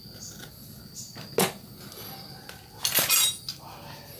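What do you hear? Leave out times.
Handling noise around a Maruyama BCS32M brush cutter with its engine not running: scattered clicks and knocks.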